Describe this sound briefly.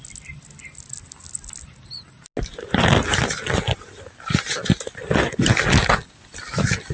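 Rice-field ambience.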